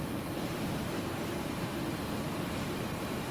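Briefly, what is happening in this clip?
Steady industrial machinery noise on a metal-processing factory floor.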